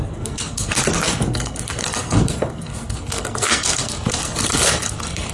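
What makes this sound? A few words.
plastic wrap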